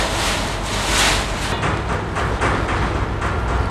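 Gloved hands mixing thinly sliced lamb with a wet spice paste in a stainless steel pot: faint, irregular soft strokes as the seasoning is worked evenly through the meat for marinating.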